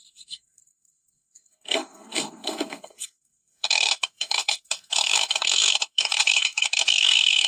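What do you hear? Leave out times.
Hill myna calling: a few soft clicks.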